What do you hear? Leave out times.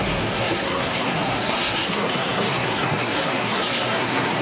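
Tsunami floodwater surging through a town street, a loud, steady rush of water carrying debris, with a few faint cracks along the way.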